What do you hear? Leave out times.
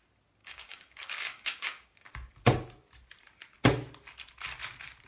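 Plastic 4x4 speedcube, an Angstrom Aosu GTS2 M, being turned fast in the hands.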